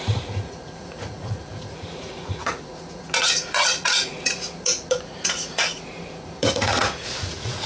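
A metal fork and an opened tin can with its lid clinking and scraping against each other and on a plastic cutting board: scattered sharp clicks and knocks, thickest from about three to five and a half seconds in, with another short cluster near the end.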